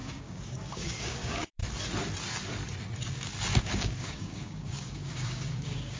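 Cleaver cutting through crisp deep-fried breaded squid on a plastic cutting board: crunching of the crust with knocks of the blade on the board, the sharpest a little past halfway. A steady low hum runs underneath.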